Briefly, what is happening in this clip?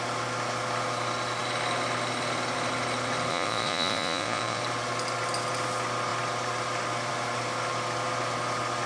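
Milling machine spindle running steadily while an end mill cuts a cartridge seat into a stainless steel Smith & Wesson Model 686 revolver cylinder, with a thin high tone coming and going as the cutter bites.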